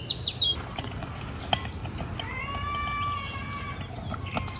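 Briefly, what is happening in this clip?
Songbirds chirping repeatedly.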